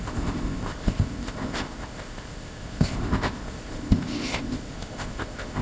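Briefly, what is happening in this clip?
Kenzo by Stypen fountain pen's medium steel nib, turned upside down, writing on 160 g Clairefontaine DCP paper. The nib makes faint, irregular scratching strokes as the words are written out.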